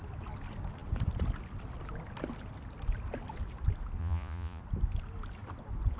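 Paddles of a multi-person canoe crew dipping and pulling through calm water, with irregular small splashes and drips, over a steady low rumble of wind on the microphone.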